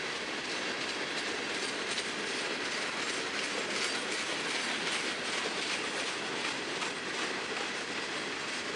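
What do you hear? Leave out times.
Freight train of steel hopper cars rolling past at steady speed: a continuous clatter of steel wheels on the rails, with fine rapid clicking and no horn.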